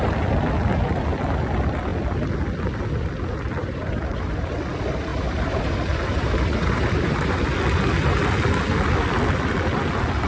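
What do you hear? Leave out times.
Motorcycle engine running quietly at low speed.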